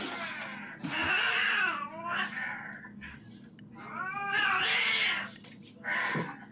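Domestic cat yowling in two long, wavering calls, the first about a second in and the second about four seconds in, with scuffling noise between them as it scrabbles at a window.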